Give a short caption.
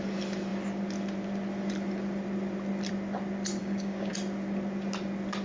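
A steady low mechanical hum.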